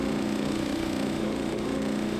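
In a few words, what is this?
sawmill engine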